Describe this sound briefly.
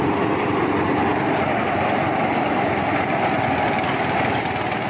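Engine-driven rice thresher running steadily, its small engine working continuously.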